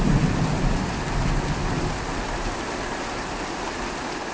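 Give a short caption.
Steady, loud rain falling.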